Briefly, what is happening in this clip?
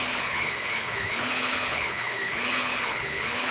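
Countertop blender running at full speed on a thick load of frozen fruit, banana and milk.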